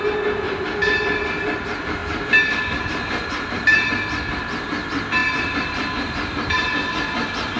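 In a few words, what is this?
steam locomotive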